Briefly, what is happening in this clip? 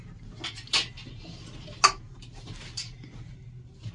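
Scattered light clicks and taps of people moving about with metal bowls in a small cave room, over a low steady hum.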